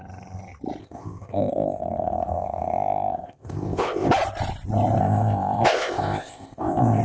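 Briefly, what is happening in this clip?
Golden Labrador and black cocker spaniel growling at each other as they fight, in long continuous growls broken by short sharp sounds and brief pauses.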